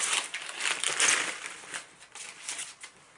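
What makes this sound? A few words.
rustling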